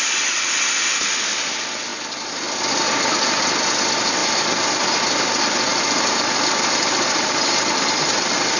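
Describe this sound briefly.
5-litre accumulator blow moulding machine running with a steady mechanical hum.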